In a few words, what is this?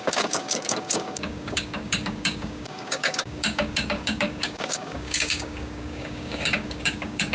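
ratchet wrench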